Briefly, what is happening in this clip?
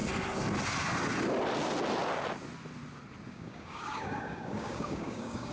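Audi 90 quattro B2's five-cylinder engine working hard as the car is thrown around a cone course on a wet surface, with tyre noise.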